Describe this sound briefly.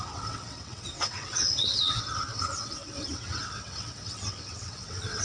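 A bird chirping faintly.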